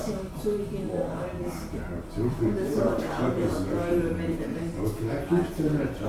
Innsbruck, Österreich - zum toni
zum toni, innsbruck